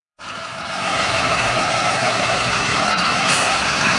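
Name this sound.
diesel engine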